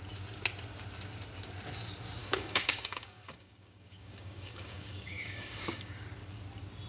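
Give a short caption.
Automatic transmission valve body being washed by hand in a pan of transmission fluid: fluid sloshing and splashing, with a few sharp knocks of the aluminium plate, over a steady low hum.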